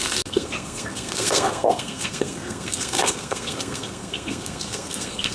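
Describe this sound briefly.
Wood fire crackling in a barrel stove.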